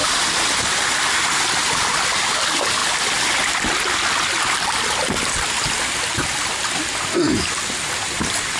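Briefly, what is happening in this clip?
Shallow creek water running over rocks, a steady rush that slowly grows fainter. Scattered short knocks and small splashes sound over it.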